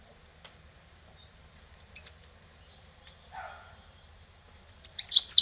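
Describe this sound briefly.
European goldfinch singing in short bursts.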